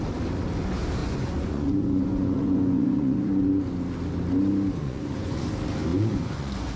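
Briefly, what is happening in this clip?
Jet ski engine running hard, its pitch dropping and climbing again several times as the throttle is worked, over rushing water and wind noise on the microphone.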